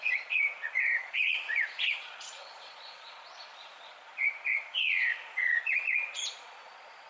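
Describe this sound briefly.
Grey-backed thrush singing.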